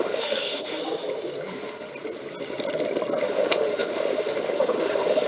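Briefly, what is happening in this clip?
Underwater scuba breathing.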